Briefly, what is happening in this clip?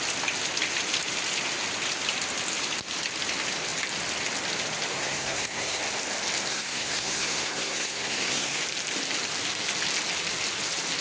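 Rain falling steadily on wet brick paving: an even, unbroken hiss of drops.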